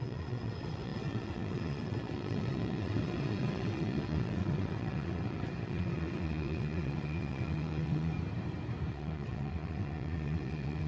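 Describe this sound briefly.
SJ X2000 high-speed electric train running past along the platform.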